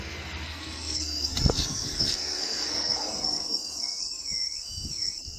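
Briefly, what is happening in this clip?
A high-pitched squeal from a DIY friction-drive e-bike while riding, its pitch wavering up and down.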